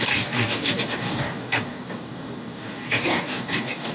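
Light crackly clicks and scratches from soldering work on a copper perfboard: a quick cluster over the first second and a half, a single sharp click, then another short cluster about three seconds in.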